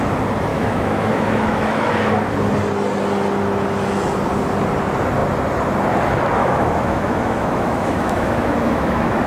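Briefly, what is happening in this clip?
Outdoor rush of motor traffic passing near the microphone.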